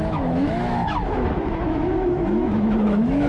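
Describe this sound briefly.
Drift car engine, heard from inside the cabin, revving hard under throttle, its pitch climbing and falling sharply several times as the revs swing through the run. Tyres squeal and skid underneath as the car drifts and smokes its rear tyres.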